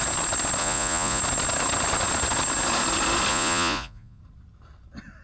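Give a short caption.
Small multirotor drone's motors and propellers running, loud and harsh on the onboard camera's microphone with a steady high whine, after coming in hot and landing.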